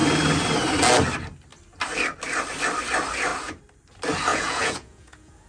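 Cordless drill running as its twist bit bores into the sheet-steel rear body panel of a Mercedes W210 E-Class, in three bursts: about a second, then about a second and a half, then about half a second, with short pauses between.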